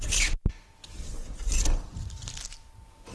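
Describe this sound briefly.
Metal hand bench plane cutting along the edge of a wooden board in a series of strokes, each a scraping swish of the blade taking off a shaving as the edge is trued down to a gauge line.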